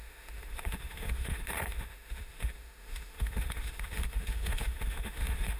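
Bicycle jolting down a flight of steps: a rapid run of knocks and rattles with each step over a low rumble on the camera, with a brief louder rasp about one and a half seconds in.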